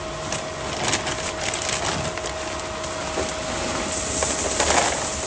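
Water-softener salt pellets pouring into a plastic brine tank: a dense rattle of small clicks and hiss that grows louder in the second half, over a faint steady hum.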